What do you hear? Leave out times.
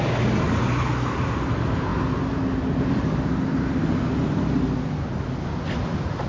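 City street traffic: cars and other vehicles passing.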